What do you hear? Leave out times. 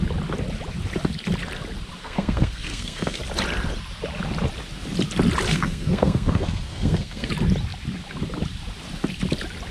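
Water splashing and sloshing around a small boat, with irregular light knocks and scrapes, over a low wind rumble on the microphone.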